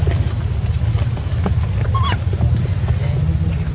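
A few short, faint squeaks from an infant macaque being handled, over a steady low rumble; a few sharp clicks come near the end.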